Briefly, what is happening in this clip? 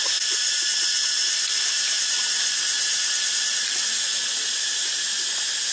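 Steady, high-pitched drone of forest insects.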